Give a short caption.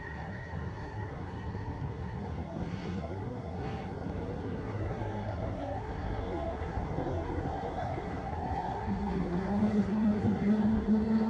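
Vancouver SkyTrain car running on its guideway.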